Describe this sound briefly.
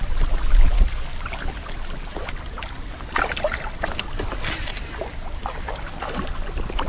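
Small fishing kayak on the water: water lapping and slapping against the hull under a low rumble, with scattered knocks and splashes.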